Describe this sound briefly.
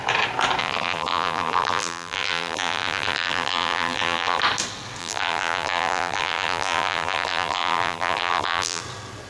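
Glass marbles rolling down a wooden slope along a winding channel.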